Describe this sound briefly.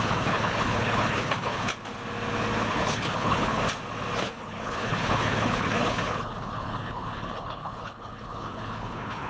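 Railway track tamping machine at work: its diesel engine runs with a steady low hum under louder working noise.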